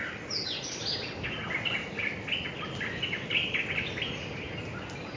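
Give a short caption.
Several wild birds calling together: a dense chatter of short overlapping chirps.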